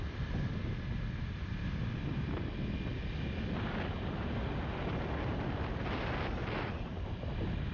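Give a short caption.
Motor scooter running along at cruising speed, its engine and road noise mixed with steady wind rumble on the microphone.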